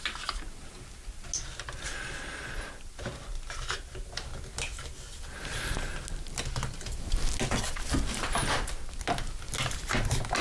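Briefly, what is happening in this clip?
Quick-Grip one-handed bar clamp being squeezed repeatedly, its trigger ratchet giving irregular clusters of sharp clicks as the clamp draws a glued table-leg joint tight against a wooden caul. A few light knocks from handling the clamp and the wooden parts.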